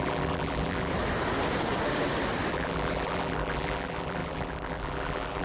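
Sea surf washing against the shore, a steady rushing noise with wind rumbling on the microphone, easing off slightly over the last few seconds.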